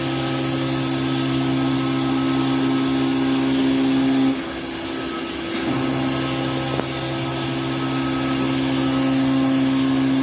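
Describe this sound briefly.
Five-axis CNC router's spindle running steadily as it machines a wooden board, a continuous whine with a lower hum that breaks off briefly and returns several times.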